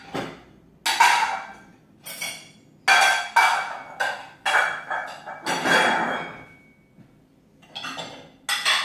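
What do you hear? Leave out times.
Ceramic bowls and plates clinking and clattering as they are lifted out of a dishwasher rack and stacked: irregular knocks with brief ringing.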